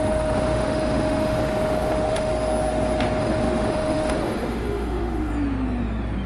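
Shark Navigator upright vacuum running with a steady whine, with two sharp clicks in the middle. About two-thirds in it is switched off, and the motor's pitch falls steadily as it spins down.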